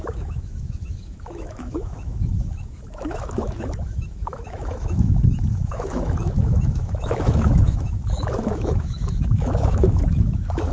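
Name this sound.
wading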